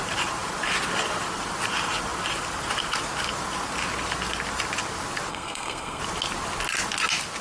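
Small handheld mini stapler being worked on a folded ribbon tab and card: faint handling with a few light ticks, then several sharp clicks in the last second as the staple goes through.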